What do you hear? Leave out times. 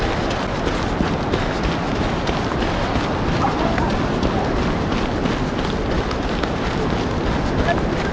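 Wind and surf on an open sandy beach, a steady rushing noise, with the runner's footsteps on the sand.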